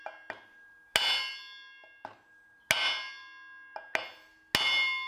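A mallet striking a block of wood set on a steel pivot bush, driving the oiled bush into the front axle beam of a Ferguson TED20 tractor; the bush is going in nicely. Three heavy blows about two seconds apart, each leaving the metal ringing, with a few lighter taps between.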